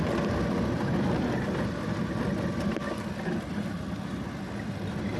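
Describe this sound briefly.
Engine and road noise inside a car's cabin as it drives slowly over a dusty dirt road.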